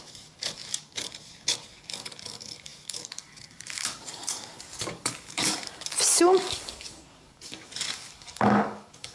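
Scissors snipping through paper pattern pieces, with paper crinkling and rustling as the pieces are handled. There are a few clinks as a metal pattern weight is moved on the cutting mat.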